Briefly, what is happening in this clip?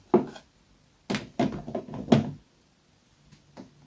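Plastic toy doctor-kit pieces handled by hand: scattered sharp clicks and taps.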